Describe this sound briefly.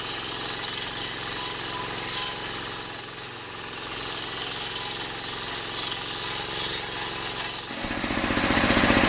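Homemade engine-driven table circular saw running and cutting lengthwise through a coconut log. The noise dips briefly several times.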